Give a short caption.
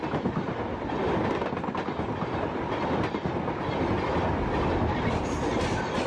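Express train hauled by a WAP 7 electric locomotive passing close at speed: loud rushing noise with wheels clattering over the rail joints.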